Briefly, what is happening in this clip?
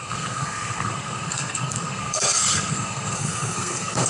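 Pancake batter frying with a light sizzle in an oiled stainless steel frying pan. A metal spatula clinks and scrapes against the pan several times.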